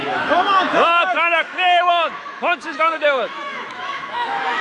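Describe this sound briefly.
Supporters shouting encouragement, several voices calling out short, repeated shouts in quick runs over a background of crowd noise.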